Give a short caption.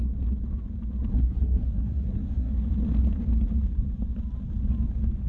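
Steady low rumble of wind on the microphone and the tyre rolling over a gravel trail, riding a Gotway ACM16 electric unicycle, with a few faint clicks of stones.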